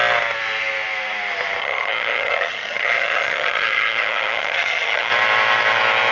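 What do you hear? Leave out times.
Twin McCulloch 87 cc two-stroke kart engines at race speed, revving high and dropping off the throttle for corners several times.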